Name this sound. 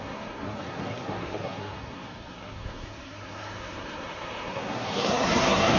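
ocean waves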